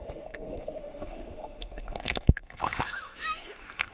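Muffled, gurgling water sound with the high end cut off as the camera is held underwater, then splashing about two seconds in as it breaks the surface, followed by a high voice near the end.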